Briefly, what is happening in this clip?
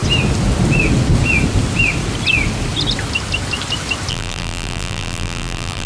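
Steady rain hissing throughout.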